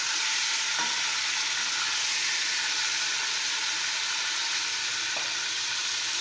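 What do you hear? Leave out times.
Chicken pieces frying in hot oil in a deep pot, a steady sizzle, with a wooden spoon stirring and turning them now and then.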